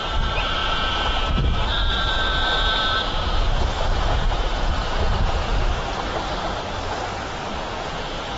Bleaters and Clickers, Huntsville, TX, USA - Lakeside Frogs
Some of the amazing sounds we heard while hiking the Lone Star Trail through Sam Houston National Forest. It turned out to be a pretty challenging day for my gear with some pretty fierce wind penetrating my D50's Rycote windscreen and muddling up my recording a bit.
I was crouching in a bog-like area near the lake, listening to distant toads, when some much closer frogs and toads erupted with mass calls. The air traffic is pretty constant in this area but otherwise, I found the virtual silence I was looking for that day; a brief reprieve from the sometimes oppressive sounds of living in inner city Houston.
Recorded with a Sony PCM D50 and inadequate wind protection!